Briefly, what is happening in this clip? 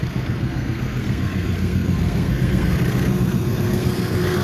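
Diesel locomotive of the Taksaka express approaching head-on through the station, its engine rumble growing louder as it nears.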